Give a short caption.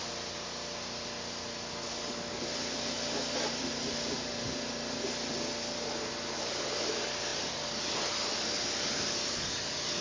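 Pressure washer running, its wand blasting water onto concrete in a steady loud hiss over the machine's hum.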